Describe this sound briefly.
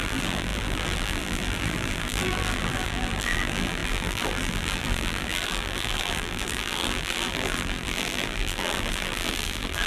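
Freight train of high-sided open wagons rolling slowly past, with a steady low rumble of wheels on rail.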